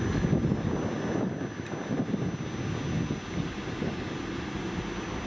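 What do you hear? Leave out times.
Trains running at a station platform: a steady engine rumble throughout.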